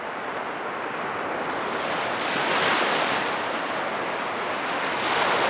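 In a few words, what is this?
ocean waves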